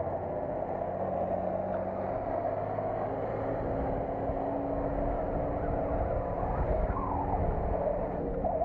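Engine of a lifted off-road truck running steadily under load as it drives through mud, its note stepping in pitch as it goes. A wavering whine comes in about seven seconds in.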